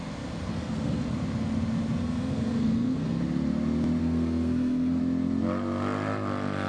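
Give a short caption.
Drag-racing motorcycle engine held at high revs on the starting line.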